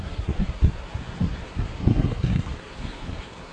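Wind buffeting the camera's microphone, a low rumble that comes and goes in uneven gusts.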